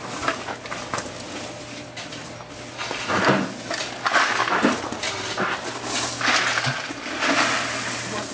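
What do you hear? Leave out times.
Gravel clattering and rattling in a plastic bucket.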